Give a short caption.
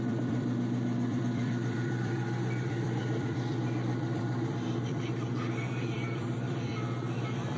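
1996 Jeep Grand Cherokee's engine idling steadily.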